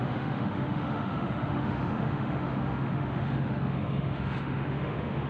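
Steady roadside traffic noise with the even drone of a vehicle engine running nearby.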